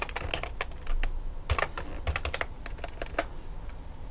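Computer keyboard being typed on: irregular runs of short key clicks as a word is entered.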